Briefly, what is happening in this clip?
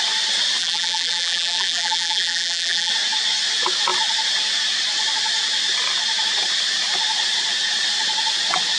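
Steady high-pitched insect chorus.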